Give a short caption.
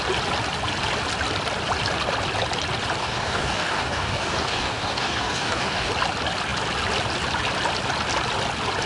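Shallow snowmelt stream running steadily over stones, a continuous babble of rippling water.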